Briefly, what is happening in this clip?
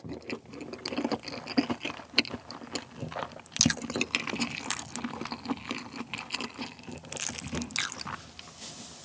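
Close-miked slurping and chewing of spicy cold noodles (bibim naengmyeon) eaten with chopsticks, in repeated irregular bursts of wet mouth sounds.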